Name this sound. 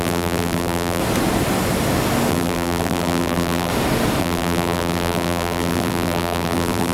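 beam saw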